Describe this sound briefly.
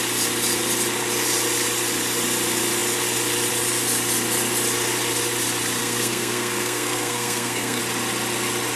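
Lathe motor running steadily with a hum while sandpaper is worked against a spinning zebra acrylic resin pen blank, adding a high hiss that shifts in level now and then.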